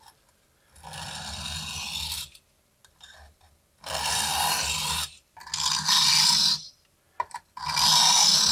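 A small pocket-knife blade being sharpened on a diamond sharpening plate: four long scraping strokes of steel drawn across the plate, with short pauses between them, the first stroke softer than the rest.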